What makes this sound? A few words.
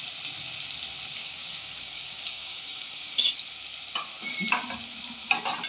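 frying onion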